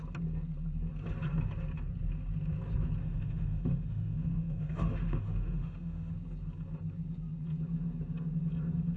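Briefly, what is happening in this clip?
Four-wheel-drive vehicle's engine running steadily at low revs while crawling over a rocky trail, with the tyres crunching over rock and several sharp knocks.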